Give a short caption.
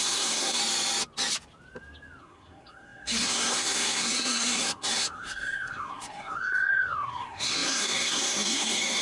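Cordless drill with a Forstner bit boring shallow counterbore holes into construction-grade lumber, each hole drilled until the bit sits flush with the board.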